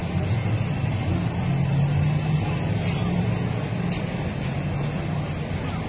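Steady low rumble of city road traffic, engines and tyres of passing cars and trucks.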